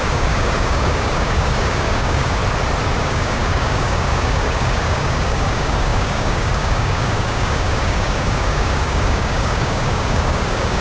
Artmaniskis, Lithuania, at ancient mound
newly discovered mound (the place where castle stood) at the Viesa river. windy day, drizzle.
Utenos apskritis, Lietuva, 2 February 2020